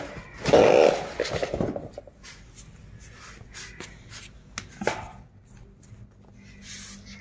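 Handling noises: loud rustling and scraping of a cardboard box near the start and about half a second in, then scattered light taps and clicks, with one sharper knock about four and a half seconds in.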